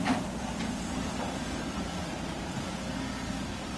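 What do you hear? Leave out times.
Kobelco crawler excavator's diesel engine running steadily under load as the machine digs and swings, with loads of sand and rock poured from its bucket into a dump truck bed. A few sharp knocks of stone striking the truck body come through.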